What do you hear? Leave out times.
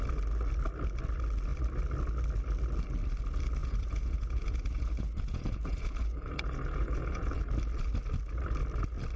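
Steady, loud wind rumble on the microphone of a GoPro Hero3 riding on a moving bicycle, with the hiss of rolling along the road.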